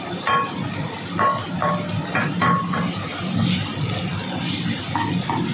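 Sliced mushrooms frying in a stone-coated pan and being stirred with a wooden spoon: a faint steady sizzle, with a handful of short ringing knocks as the spoon strikes the pan, most in the first half.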